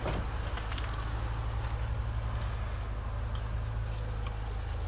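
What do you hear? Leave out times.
Peugeot 207 tailgate unlatched and lifted open.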